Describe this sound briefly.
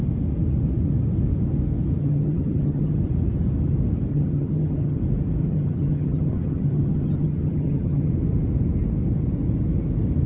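Steady rumble of engine and airflow noise inside a jet airliner's cabin on approach to landing, with flaps extended.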